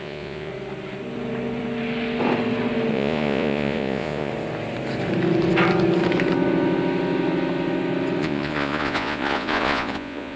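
Tense dramatic underscore of held low notes that shift pitch a couple of times, with rustling of paper documents being handled near the middle and again near the end.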